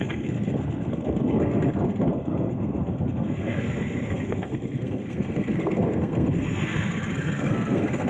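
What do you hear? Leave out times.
Fishing boat's engine running, its level rising and falling.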